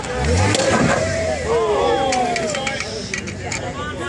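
A lifted Jeep's engine revs briefly, rising in pitch about half a second in, as it sits on top of the car it is crushing. Spectators shout over it.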